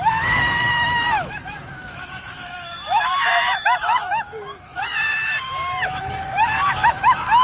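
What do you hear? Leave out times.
Roller coaster riders screaming: several long, high screams and whoops that rise and fall, overlapping through the ride, over a steady low rumble.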